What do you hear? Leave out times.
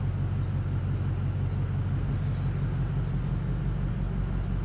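A four-wheel drive's engine running steadily under load as it pulls against a tow strap, the pull slowly building.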